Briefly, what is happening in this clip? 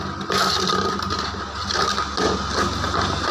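Plastic bucket knocking, rolling and scraping on a hard concrete floor as a puppy pushes and noses it, in irregular knocks and scrapes.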